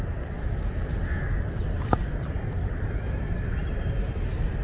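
Distant crows cawing faintly over a steady low background rumble, with one short sharp click about two seconds in.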